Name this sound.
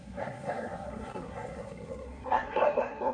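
dog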